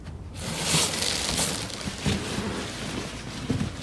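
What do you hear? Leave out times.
Soft rustling of fabric as a child wriggles inside a large patterned cushion cover.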